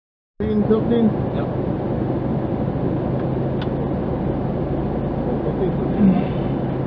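Rally car's engine idling, heard from inside the cabin: a steady low hum that starts suddenly about half a second in.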